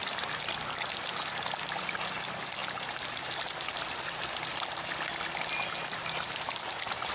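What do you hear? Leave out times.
Jackfruit seed curry bubbling hard in a pot over a fire, a dense fizzing hiss full of small crackles.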